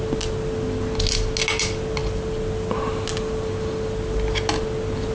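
Small metal parts (pins and springs) being set down one by one on a work mat: a scattering of light clicks and taps, the loudest about one and a half seconds in, over a faint steady hum.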